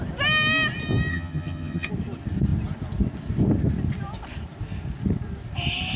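A high-pitched, slightly wavering cry about half a second in, lasting about a second and broken in two, over a low rumble with a few short dull knocks.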